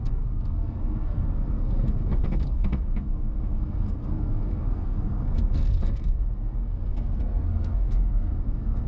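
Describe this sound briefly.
Steady low rumble of a vehicle driving at highway speed, heard from inside the cab.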